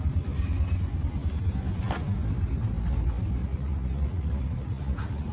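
Busy city street: a steady low rumble of passing cars and scooters, with two brief clicks about three seconds apart.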